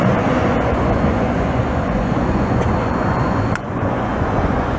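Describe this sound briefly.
Duewag TW 6000 articulated tram rolling away along the track, its steady rumble slowly fading.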